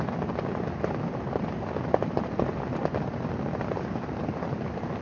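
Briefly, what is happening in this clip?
Heavy rain falling steadily on the tent, heard from inside: a dense, even patter with now and then a louder drop.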